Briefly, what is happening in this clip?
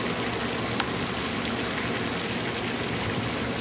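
Distant hydraulic excavator's diesel engine running steadily as it works, a low even drone under a constant hiss.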